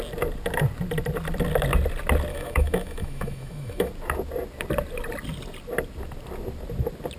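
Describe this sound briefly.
Muffled underwater sound from a camera in a waterproof housing.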